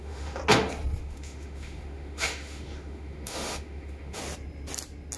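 Solo backpack sprayer's lance spraying water in several short bursts as the trigger is squeezed, the freshly repaired pump holding pressure.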